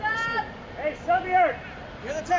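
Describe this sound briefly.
Several short, high-pitched shouted calls on a soccer field, too far off to make out, over steady outdoor background noise.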